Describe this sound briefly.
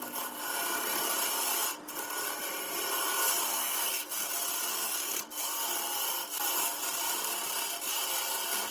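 Turning gouge cutting into a large wood blank spinning on a lathe: a continuous scraping hiss of wood being shaved away, with a few very brief breaks now and then.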